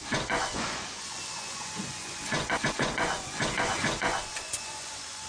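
A series of short, sharp knocks: a few near the start, then a quick run of about seven, roughly three a second, from about two and a half seconds in, over a faint steady hiss.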